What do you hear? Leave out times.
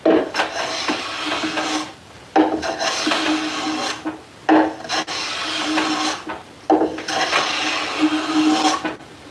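Hand plane shaving down the side of a wooden drawer to fit it to its opening.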